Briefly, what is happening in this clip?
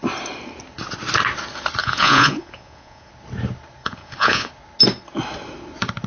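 Brass lock cylinder, aluminium plug follower and small metal lock parts handled and set down on a pinning tray: a string of light metal clicks and clinks.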